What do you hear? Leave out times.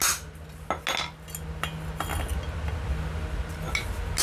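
Sharp metal-on-metal strikes in quick bursts of three to seven, with short ringing, as a hacksaw blade is driven against the iron rivets of an air-cooler motor's end cover to shear them off and free the old bush. A low steady hum runs underneath.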